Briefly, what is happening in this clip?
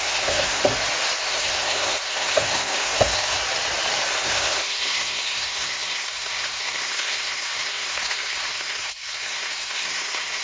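Pork chunks sizzling on a hot tabletop Korean BBQ grill plate: a steady hiss with many small crackles and pops of fat.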